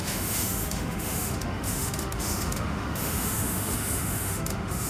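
Aerosol spray-paint cans hissing in repeated short bursts over a steady low rumble.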